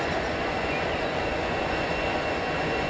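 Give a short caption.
Ballast train passing.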